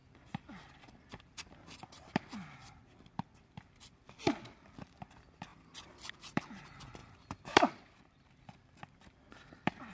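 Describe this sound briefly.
Footsteps and scattered sharp knocks and taps of play during a rushball rally.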